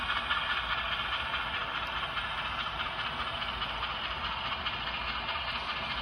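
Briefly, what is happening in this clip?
Model diesel locomotives hauling a coal train past at close range: a steady rolling hiss and clatter of the wheels on the track, with an engine-like running sound, easing slightly as the locomotives go by.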